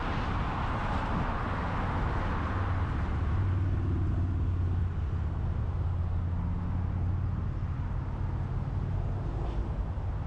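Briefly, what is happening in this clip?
Steady highway traffic noise from trucks and cars passing close alongside, mixed with wind rumble on the microphone of a camera riding on a moving bicycle.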